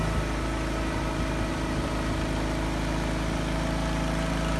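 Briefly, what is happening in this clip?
1973 Wheel Horse Auto 18 garden tractor's engine running steadily.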